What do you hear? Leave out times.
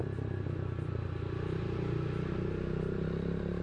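Rusi Classic 250 motorcycle with an aftermarket BR Pipes exhaust, running with no silencer insert, heard while being ridden.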